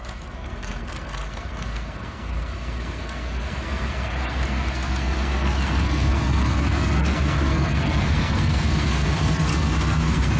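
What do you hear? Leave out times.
Red regional diesel multiple unit passing close by.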